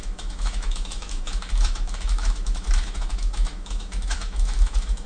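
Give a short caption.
Typing on a computer keyboard: a continuous run of irregular key clicks.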